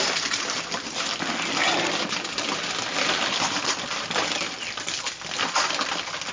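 Wood fire burning in a clay hearth, hissing steadily with many small irregular crackles.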